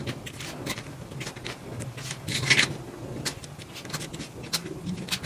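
Rhinestone painting pen tapping resin rhinestones onto the sticky canvas: a string of light clicks with rustling of the plastic cover film, and a louder rustle about two and a half seconds in.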